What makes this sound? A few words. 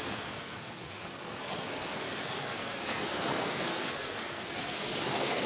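ocean waves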